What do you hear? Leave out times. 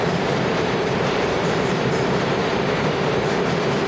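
New York City subway train running along the platform.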